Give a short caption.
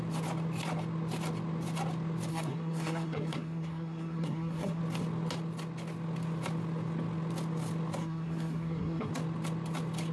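Chef's knife chopping red bell pepper on a wooden cutting board: irregular taps of the blade striking the board. A steady low hum runs underneath.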